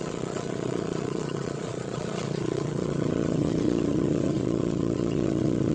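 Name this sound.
motorcycle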